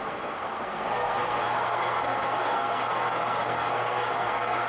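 LG-2080DS gear-head metal lathe running at a slow spindle speed with the power feed at 20 thousandths per revolution, the tool taking a cut. The sound gets louder about a second in and then stays steady, with a low hum under it.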